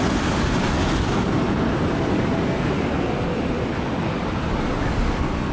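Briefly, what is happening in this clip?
Surf washing on a sandy, rocky beach, a steady rush of waves, with low wind rumble on the microphone.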